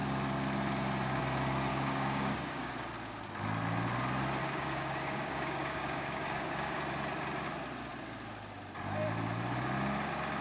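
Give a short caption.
GAZ-66 truck engine working hard through deep mud.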